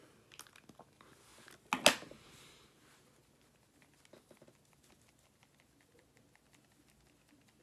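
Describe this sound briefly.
Close-up handling noises of makeup being applied: soft taps and rustles.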